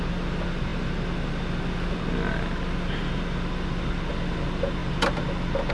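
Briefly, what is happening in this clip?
Two electric fuel pumps running together with a steady hum as the fuel system is primed and brought up to pressure.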